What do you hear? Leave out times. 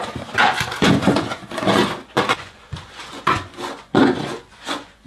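Utility knife cutting and scraping Wedi foam building panel, with irregular crunching and rubbing strokes as the foam board is trimmed and handled.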